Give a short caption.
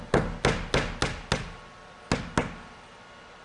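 Claw hammer driving nails to fasten a cellular PVC siding panel.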